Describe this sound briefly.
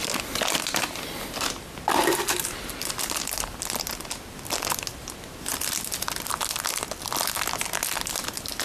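Thin clear LDPE plastic bags crinkling as they are handled and squeezed between the fingers, in irregular bursts of crackles with short pauses between.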